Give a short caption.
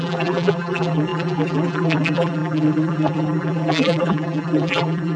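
Small metallic clicks and taps as an electric motor and its 10 mm bolts and nuts are worked into an XL Crazy Cart's steel front fork by hand.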